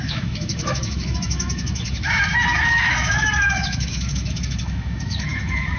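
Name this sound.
rooster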